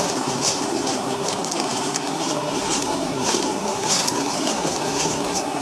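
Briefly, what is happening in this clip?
Hands and a ridged wooden massage stick rubbing and pressing on an oiled foot sole during reflexology. Soft, repeated, scratchy skin-rubbing strokes sit over a steady background hiss.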